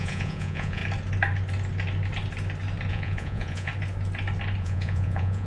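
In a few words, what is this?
frying food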